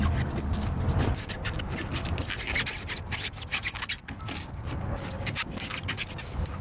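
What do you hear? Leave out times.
A metal scraper grating and prying at the wet foam core under a Sunfish's fiberglass hull skin.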